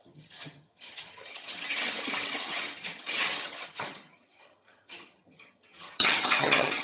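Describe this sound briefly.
Crinkling of a clear plastic bag as a water heater's power cord and plug are unwrapped by hand.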